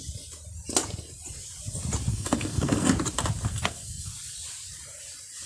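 Handling noise as a washing machine's burnt-out drive motor is worked loose and pulled out of the machine by hand: a sharp knock about half a second in, then a busy run of rattles, clicks and scrapes for about two seconds, easing off afterwards.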